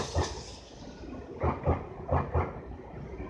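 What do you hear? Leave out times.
Electric commuter train running into a station platform.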